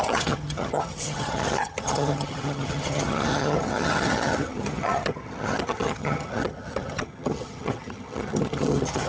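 Plastic door-pillar trim on a 2012 Subaru Outback being pried off with a screwdriver and by hand: irregular sharp clicks and snaps of the trim and its retaining clips, with scraping and rustling of plastic between them.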